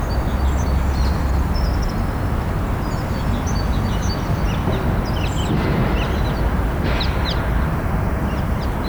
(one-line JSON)
{"title": "Sint Barbara, Binckhorst, The Netherlands - weiland bij begraafplaats", "date": "2012-02-28 11:56:00", "description": "meadow by graveyard. Birds. Distant trucks, machines, trains... Soundfield Mic (ORTF decode from Bformat) Binckhorst Mapping Project", "latitude": "52.07", "longitude": "4.34", "timezone": "Europe/Amsterdam"}